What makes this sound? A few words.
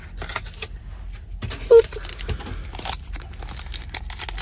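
foil wrapper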